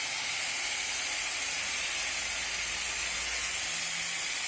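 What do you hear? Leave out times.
Electric angle grinder fitted with a polishing pad, running steadily while buffing a motorcycle headlight lens with polishing cream.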